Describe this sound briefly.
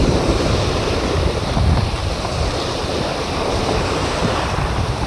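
Wind buffeting the microphone, over small waves washing and breaking onto a shingle beach.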